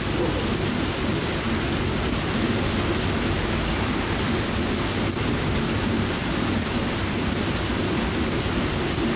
Soundscapes > Urban
Rio de Janeiro - Rain and thunder
Field recording on a rooftop in Botafogo, Rio de Janeiro. Date: 2025/12/02 Time: 4 pm Recorder: Rode Wireless Pro w. internal microphones